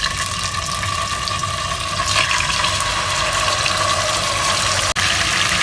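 Marinated chicken pieces sizzling in hot oil in a nonstick pot. The sizzle starts suddenly as the first piece goes in and keeps up loud and steady as more pieces are added.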